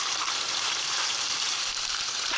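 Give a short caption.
Raw rabbit pieces sizzling in hot sunflower oil in a metal frying pan as they are laid in.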